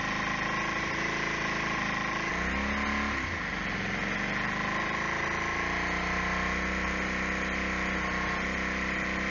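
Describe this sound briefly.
KTM 990's LC8 V-twin engine running with vacuum gauges hooked to its throttle bodies for synchronisation, its speed rising and falling a few times.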